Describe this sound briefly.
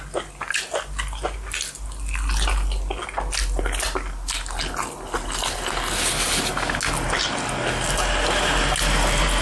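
A person chewing and crunching mouthfuls of raw leafy greens and herbs with beef, many small crisp clicks in a row.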